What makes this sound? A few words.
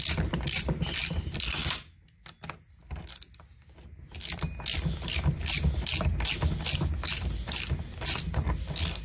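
ratchet wrench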